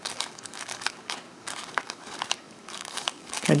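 Clear plastic wrapping on a skein of yarn crinkling as it is handled, a string of small irregular crackles.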